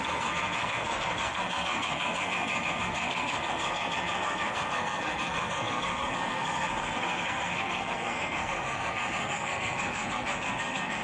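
Steam locomotive sound from the Loksound 5 decoder in an HO-scale SAR GMAM Garratt model, played through its small onboard speakers: a steady, quick rhythm of exhaust chuffs with hiss, over the running noise of the model on the track. It grows a little fainter about halfway through.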